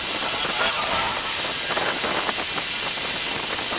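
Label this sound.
hiss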